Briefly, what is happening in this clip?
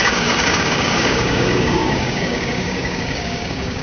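Road traffic running by with vehicle horns.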